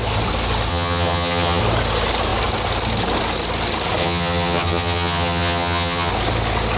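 A sailing yacht's inboard diesel engine running steadily under way, with water rushing in the wake along the stern.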